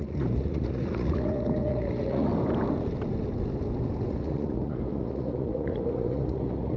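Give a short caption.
Skateboard wheels rolling over rough asphalt: a steady rumble.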